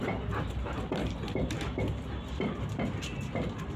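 German Shepherd dogs barking, a quick run of sharp barks at two or three a second.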